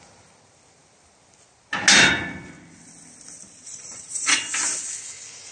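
Metal cut gate and latch of a livestock trailer being opened: one loud metal clank about one and a half seconds in with a short low ring, then a second, softer clank as the gate swings open.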